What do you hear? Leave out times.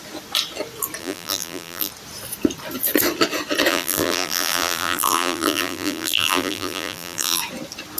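A person chewing a crunchy chocolate chip cookie: irregular crisp crunches and mouth sounds.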